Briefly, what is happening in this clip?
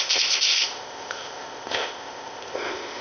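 Stainless spring-loaded cookie scoop working through soft dough: three runs of quick metallic clicks as it is squeezed and released.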